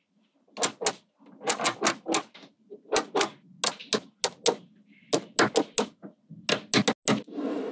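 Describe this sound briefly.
Small magnetic balls clicking sharply as strips of them are snapped onto a magnetic-ball wall, in quick irregular clusters of clicks with short pauses between.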